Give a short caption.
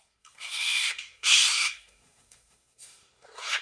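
Large parrots screeching.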